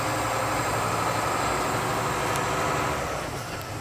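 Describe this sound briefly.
Big truck's engine running and road noise as it drives off the ferry ramp, heard from inside the cab, with a steady low hum.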